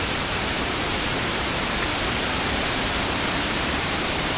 Vinarje, Maribor, Slovenia - corners for one minute
one minute for this corner - Vinarje
24 August 2012